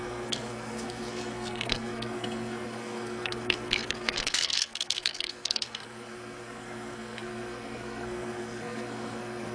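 Small cut pieces of painted dryer-vent tubing clicking and clattering against each other as they are handled, with a dense burst of clatter about halfway through. A steady electrical hum runs underneath.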